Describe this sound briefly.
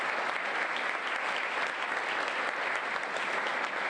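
Audience applauding steadily at the close of a concert band's piece.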